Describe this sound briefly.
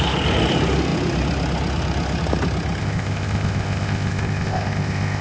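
Diesel engine of a loaded Mahindra Loadking Optimo tipper truck idling steadily.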